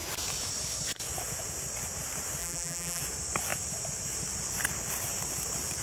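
Steady high-pitched insect chorus of crickets or cicadas in grassland, with a couple of faint ticks near the middle.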